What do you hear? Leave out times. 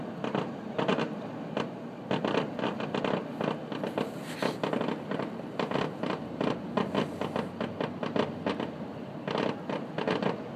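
Fireworks finale.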